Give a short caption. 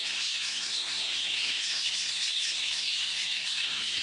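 Many budgerigars chattering and warbling together in a bird room, making a dense, steady, high-pitched chorus.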